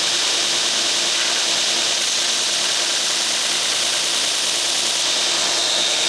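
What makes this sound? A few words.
power hammer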